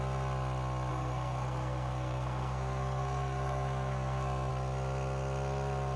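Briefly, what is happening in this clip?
Polaris RZR Turbo's turbocharged engine held at high, steady revs during a burnout, spinning the rear tires to smoke.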